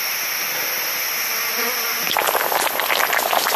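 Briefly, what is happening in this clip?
Steady high-pitched insect chorus, with scattered light clicks and knocks.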